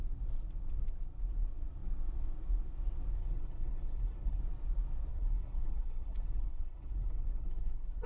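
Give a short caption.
Vehicle driving along a rough country road: a steady, loud low rumble of engine and tyres.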